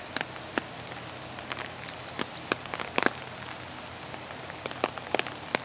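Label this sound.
rain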